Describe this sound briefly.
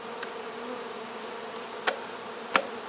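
Honeybees buzzing steadily in a swarm around an open hive.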